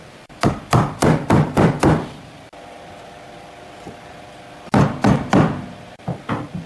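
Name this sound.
wood knocking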